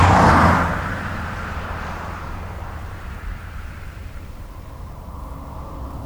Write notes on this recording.
Train tracks crisscross the landscape around the mine. Here a new road (not on the satellite images, which are 3 years out of date) allow vehicles to pass over them without slowing too much.